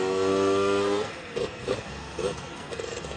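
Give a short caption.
Two-stroke Lambretta scooter engine run hard on a rolling-road dyno, its pitch climbing steadily under load.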